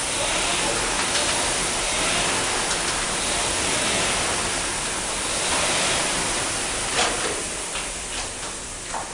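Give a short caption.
Air-resistance fans of two rowing machines whirring.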